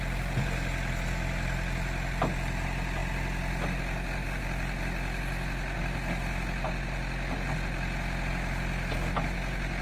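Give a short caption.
JCB 3DX backhoe loader's diesel engine running steadily while the backhoe arm digs wet sludge out of a drain, with a few sharp knocks scattered through.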